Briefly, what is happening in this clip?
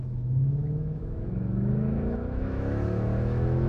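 Dodge Charger Scat Pack's 392 HEMI V8 with a Corsa Extreme cat-back exhaust accelerating hard.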